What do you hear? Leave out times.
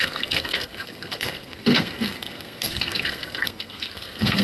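Water poured from a plastic jerry can into a steel pot and sloshed around by hand to rinse it, in separate splashes and trickles with short pauses between.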